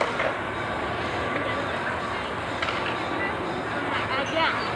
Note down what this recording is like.
In this audio you will hear the Skate Park of 15th Avenue with 4th Street, Zipaquirá municipality. You will hear the nearby transit of this place, people taking their dogs, children out for a walk playing, birds singing, the siren of an ambulance and of course young people riding their skateboards on the track.